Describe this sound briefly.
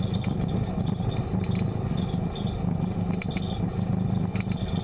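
Side-by-side UTV driving steadily along a dirt trail: loud, constant engine and drivetrain noise with light rattling throughout.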